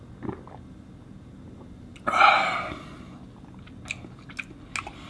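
Mouth sounds of a man tasting a sip of beer: a loud breath out a little over two seconds in, then a few quick lip smacks and tongue clicks near the end.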